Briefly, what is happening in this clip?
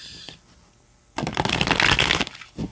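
A deck of tarot cards being shuffled by hand.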